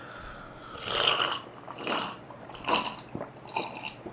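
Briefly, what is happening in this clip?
A person gulping an iced drink from a wine glass.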